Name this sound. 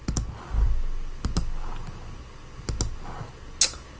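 computer mouse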